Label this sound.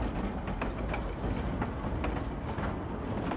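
steam train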